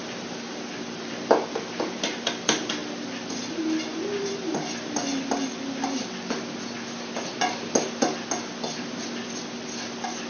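Metal mixing bowl held tilted over another bowl and knocked by hand to shake the last of the flour out: a few sharper knocks, then a steady run of light taps, about three a second, in the second half.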